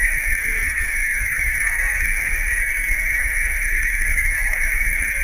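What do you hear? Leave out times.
Outdoor woodland ambience: a steady high-pitched drone, a few faint falling calls, and a low rumble like wind on the microphone.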